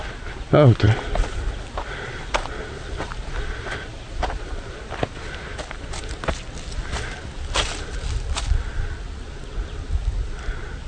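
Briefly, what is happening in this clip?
Footsteps on a dry dirt track through cut woodland, with scattered small snaps and clicks of twigs and debris underfoot.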